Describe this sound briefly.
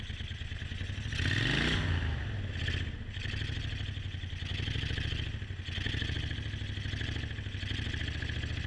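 Boat outboard motor running at speed under a steady hiss of water rushing past the hull.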